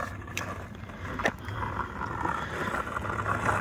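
Skateboard wheels rolling on rough asphalt, a steady rolling hiss that slowly grows louder, with a faint click about one and a half seconds in.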